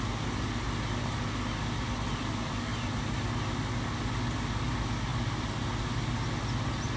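Steady low machine hum, like an engine or motor running without a break, over a constant background hiss.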